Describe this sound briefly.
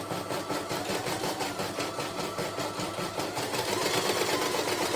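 CNY E960 computerized embroidery machine stitching a design on its hoop during a test run: a fast, steady chatter of needle strokes over the hum of its motors.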